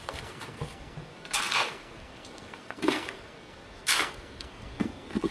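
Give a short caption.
Workers' tools scraping and knocking as concrete is placed into a column form: about eight short, noisy strokes at uneven intervals.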